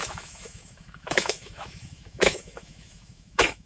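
A long-poled harvesting chisel is jabbed repeatedly into the stalks in an oil palm's crown. It lands four sharp chopping strikes about a second apart, with lighter knocks between them.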